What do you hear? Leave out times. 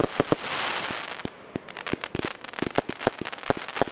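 Piromax PXC309 'Photon' 236-shot consumer fireworks battery (20/25/30 mm shots) firing.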